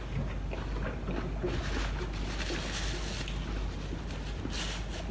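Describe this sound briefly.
Close-miked eating sounds of a man eating rice and steamed vegetables with his fingers: chewing and small mouth and hand noises.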